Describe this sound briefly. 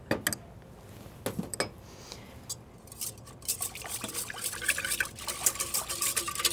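Wire whisk stirring water, yeast and honey in a stainless steel mixer bowl to dissolve them. A few scattered taps.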